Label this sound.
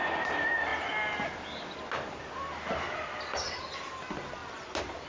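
footsteps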